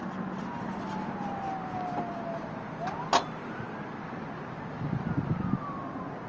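Electric motor whine of a driverless pod car, falling in pitch over about three seconds, then, right after a sharp click, rising and falling again.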